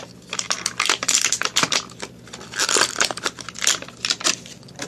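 Thin clear plastic wrapping crinkling and crackling as it is handled and pulled off, in several bursts of rustling, the strongest a little after a second in and again around three and four seconds in.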